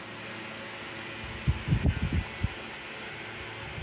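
AC Infinity 6-inch oscillating clip-on fan running on its top speed while oscillating, a steady rush of air with no speeding up or slowing down as it turns. About two seconds in, a few low gusty thumps of its airflow buffet the microphone as the head sweeps toward it.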